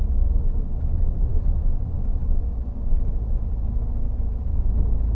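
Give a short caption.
Mercedes-Benz O500RS 1836 coach cruising, heard from inside the front of the cabin: a steady low drone of diesel engine and road rumble.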